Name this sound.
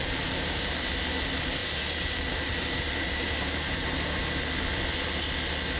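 belt grinder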